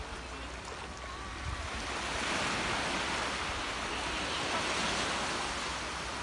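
Small waves breaking and washing up a sandy shore, a steady wash that grows louder about two and a half seconds in.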